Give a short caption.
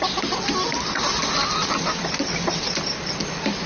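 Backyard native chickens clucking softly.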